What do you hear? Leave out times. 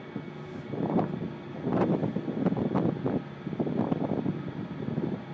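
Wind buffeting the microphone in irregular gusts, with a boat engine running steadily underneath.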